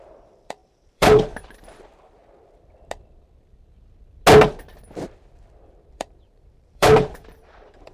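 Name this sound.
rifle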